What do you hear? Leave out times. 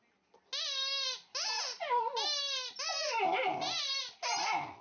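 A rubber squeaky toy being squeezed while a young English Mastiff puppy squeals back at it in high, wavering whines: a run of repeated squeals with short breaks between them.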